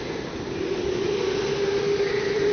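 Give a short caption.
Electric go-kart motors whining as a pack of karts comes past on an indoor track.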